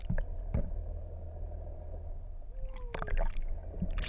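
Muffled underwater sound picked up by a camera in a waterproof housing: a steady low rumble and hum of water, with several sharp knocks and sloshes against the housing and a short falling tone about three seconds in.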